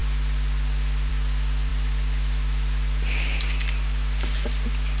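A few computer mouse and keyboard clicks over a steady low hum, with a short hiss about three seconds in.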